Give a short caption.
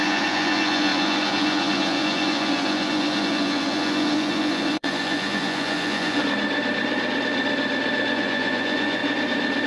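Ninja Creami ice cream maker running: its motor whirs steadily as the spinning blade processes the frozen pint into ice cream.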